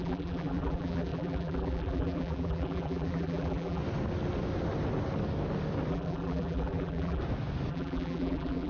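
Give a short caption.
Kawasaki ZX-10R's inline-four engine running at speed, its pitch rising and falling over and over with throttle and gear changes, under steady wind rush on the microphone.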